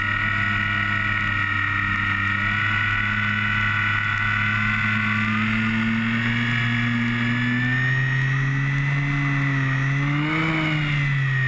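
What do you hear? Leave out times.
Electric motor and propeller of a Multiplex Fun Cub RC plane in flight, heard from on board: a steady motor whine with propeller buzz.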